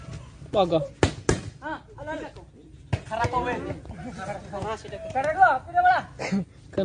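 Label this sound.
volleyball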